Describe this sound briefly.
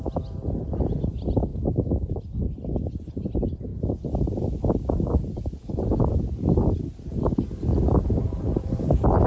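Wind buffeting the microphone.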